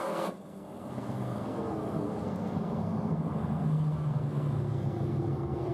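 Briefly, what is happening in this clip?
Several cars' engines running and revving as they drive along a race track.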